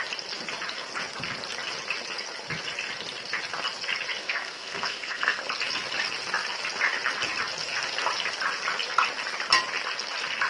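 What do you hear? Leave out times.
Batter-coated ripe nendran banana halves deep-frying in hot oil in a steel pot: a steady sizzle with dense, fast crackling pops.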